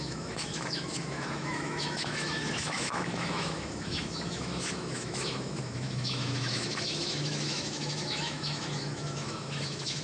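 Scattered light clicks and taps from a dog's metal chain and claws as it walks about on a concrete floor, with two sharper clicks about three seconds in. Faint bird chirps and a low hum sit behind.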